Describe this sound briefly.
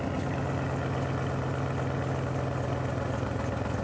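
Dodge Ram pickup's 360 (5.9 L) Magnum gasoline V8 idling steadily just after start-up, heard at the tailpipe from behind the truck.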